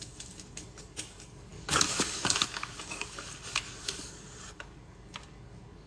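Close crackling and clicking of something being handled near the microphone, a dense run of about two and a half seconds starting about one and a half seconds in.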